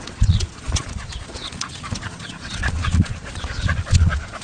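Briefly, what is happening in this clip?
A dog panting while walking on a leash, with scattered light clicks and a few low thuds.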